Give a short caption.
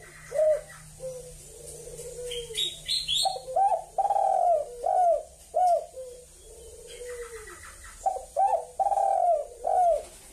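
Spotted dove (tekukur) cooing loudly and repeatedly.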